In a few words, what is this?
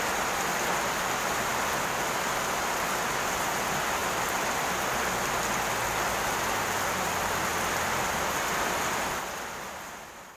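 rain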